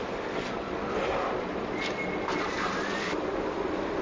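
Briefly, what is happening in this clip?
Steady whooshing noise of a bakery's commercial oven and ventilation.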